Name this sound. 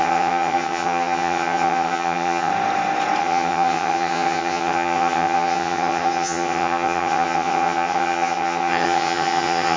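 milling machine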